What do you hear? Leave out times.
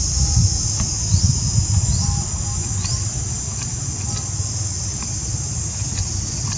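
Steady high-pitched insect chorus in undergrowth.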